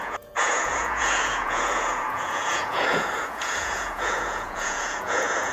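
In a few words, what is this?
breathing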